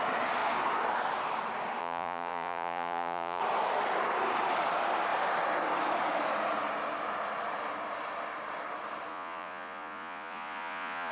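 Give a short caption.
Road vehicles passing close by one after another: about five swells of tyre and engine noise, each rising and fading away.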